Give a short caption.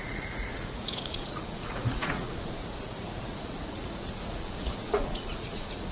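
Crickets chirping at night.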